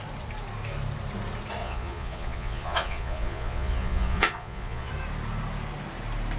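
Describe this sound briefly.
Chicken pieces frying in a wok of rica-rica spice sauce over a gas burner: a faint sizzle over a low steady rumble.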